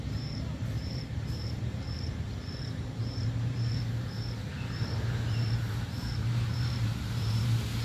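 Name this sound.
insect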